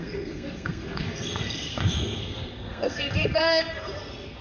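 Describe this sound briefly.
A basketball bouncing on a hardwood gym floor during play, with voices of players and spectators shouting and chattering in an echoing gym.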